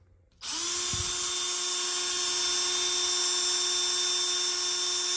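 A cordless drill starts about half a second in and runs with a steady whine. It is turning a freshly rebuilt diesel engine's oil pump to prime the oil system and build oil pressure.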